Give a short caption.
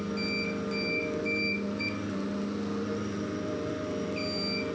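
JCB compact track loader reversing.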